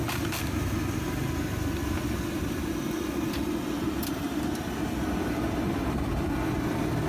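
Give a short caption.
Oil sizzling in a street vendor's deep-frying pan under a steady low, engine-like rumble.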